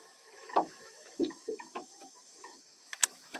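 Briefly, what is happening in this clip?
A fishing rod being cast.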